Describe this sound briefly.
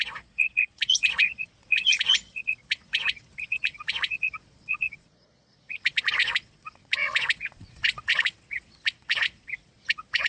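Rain quail and common quail calling.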